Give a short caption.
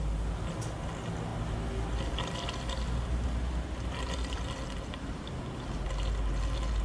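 Unleaded gasoline pouring from a plastic can through a plastic funnel into a portable generator's fuel tank, a steady trickle with a low rumble underneath.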